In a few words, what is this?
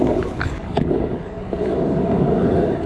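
scooter wheels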